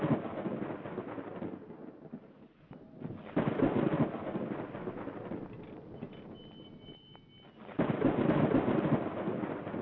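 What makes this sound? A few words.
thunder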